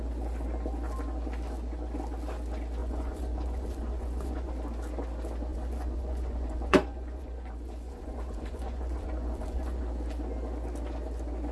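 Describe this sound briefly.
Hand kneading and pressing raw ground beef in a plate, a steady wet squishing with small clicks.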